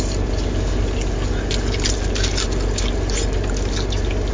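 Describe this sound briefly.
Close-up chewing and wet mouth clicks of people eating pizza with ranch dip, scattered irregular smacks over a steady low hum inside the car.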